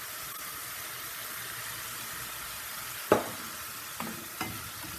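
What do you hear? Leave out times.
Sliced bitter gourd sizzling in a hot non-stick pan while being stir-fried with a plastic spatula, which knocks and scrapes against the pan several times.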